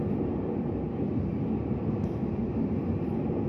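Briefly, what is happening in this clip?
Steady running noise inside a Taiwan Railways EMU800 electric multiple unit at speed: wheels on the rails and the train's own running gear make an even rumble, with a few faint clicks.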